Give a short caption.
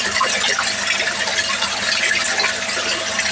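Steady stream of water pouring from a pipe into a small fish pond, splashing and bubbling on the churning surface, with a faint steady hum underneath.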